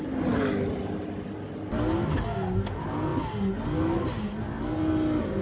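McLaren P1's twin-turbo V8 heard from inside the cabin under hard driving on track. Its revs climb and fall several times in quick succession.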